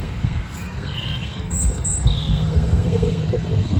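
Outdoor ambience: a steady low rumble of wind on the microphone, with a few short bird chirps about one and two seconds in.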